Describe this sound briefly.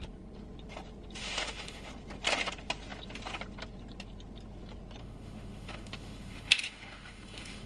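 Steady low hum of a parked car running, with scattered small clicks and rustles from handling fried chicken, takeout containers and a paper napkin.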